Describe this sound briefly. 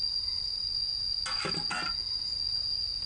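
Steady, unbroken high-pitched insect drone, with scattered light clicks and knocks over it.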